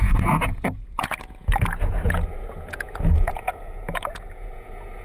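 Water sloshing and splashing against a camera housing at the waterline, in irregular slaps and surges for about two and a half seconds, then muffled underwater sound with scattered faint clicks once it is submerged.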